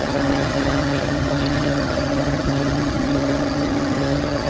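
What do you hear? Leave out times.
Liebherr PR 746 crawler dozer running and working: a steady drone with a constant whining tone over a low rumble.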